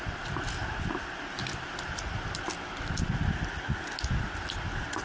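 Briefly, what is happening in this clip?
Soft dough of flour, semolina and warm milk being worked by hand with a little ghee: irregular soft squishing thuds, with scattered light clicks and knocks.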